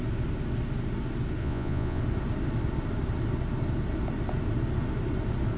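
Ford Ranger's engine idling steadily, heard from inside the cab with the AC compressor just switched off.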